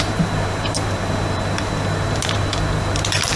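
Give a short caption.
Small metal spoon clinking against a glass bowl: a few single light clicks.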